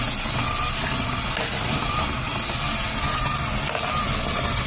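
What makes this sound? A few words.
rotary tumbler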